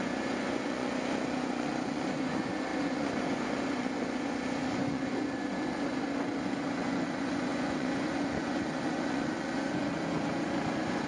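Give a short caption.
Motorcycle engine running at a steady cruise, its pitch drifting slightly with the throttle.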